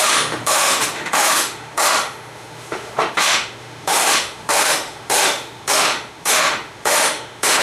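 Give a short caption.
Hand hammer striking a forged steel scroll of 3/4-inch square bar on a steel workbench.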